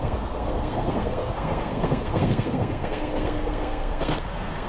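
Passenger train running at full speed, heard from aboard a coach: steady rumble and clatter of the wheels on the rails. Near the end, a steady hum joins briefly and then cuts off suddenly.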